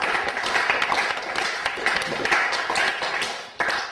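Applause from a small audience, a dense patter of hand claps that thins out and fades away near the end.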